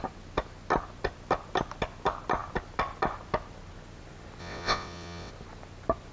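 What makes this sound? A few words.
wood handling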